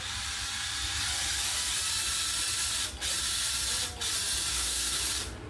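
National EZ6507 cordless drill-driver run free in the air: the motor and chuck whir steadily, with two brief breaks in the second half, and stop shortly before the end.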